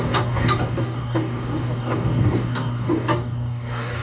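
SawStop PCS table saw's blade-height mechanism being cranked to raise the blade: a few faint, irregular mechanical clicks and ticks over a steady low hum.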